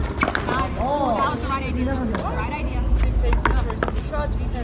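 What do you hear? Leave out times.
Pickleball paddles striking a hollow plastic pickleball.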